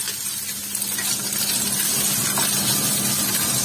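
A kitchen extractor hood is switched on with a click. Its fan hums steadily and spins up over the first two seconds into a rush of air, over pieces of trout sizzling in a frying pan.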